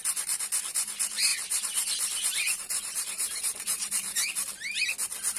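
Toast biscuit (rusk) being grated on a small flat metal hand grater over a steel plate: rapid, rhythmic rasping strokes as the biscuit is ground into crumbs.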